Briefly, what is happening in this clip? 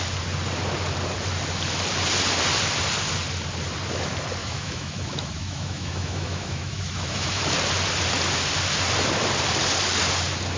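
Small waves breaking gently on a sandy beach.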